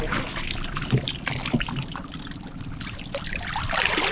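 Water trickling and splashing, with scattered light knocks, as from a wet fish trap or catch being handled over the water.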